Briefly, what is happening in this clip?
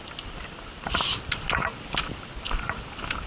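Irregular knocks and clicks of footsteps and trekking poles on a wooden boardwalk, with a couple of short sniffs or breaths near the microphone.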